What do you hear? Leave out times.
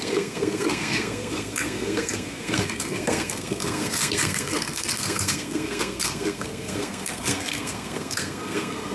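Close-up chewing and crunching of loaded nachos made with Flamin' Hot Doritos tortilla chips, with irregular crisp crunches and wet mouth sounds.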